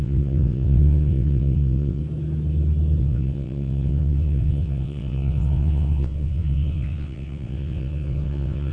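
A low, steady engine rumble that swells and fades gently over a few seconds, with a single sharp click about six seconds in.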